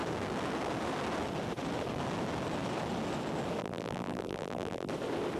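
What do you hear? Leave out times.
Hurricane wind buffeting a camcorder's microphone in a loud, steady rush, over wind-driven chop on the water.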